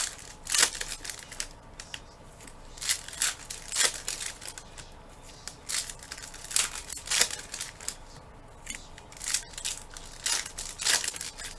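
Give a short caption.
Foil trading card pack wrappers being torn open and crinkled, and the cards slid and handled: a string of sharp rustles and snaps.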